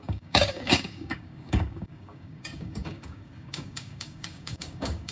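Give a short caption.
A saucepan knocked and set down on a gas hob's grate.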